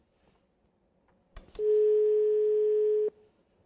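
Telephone line tone over the studio's phone link: two clicks, then one steady tone about a second and a half long that cuts off suddenly. The tone is heard as the call to the phone guest apparently drops.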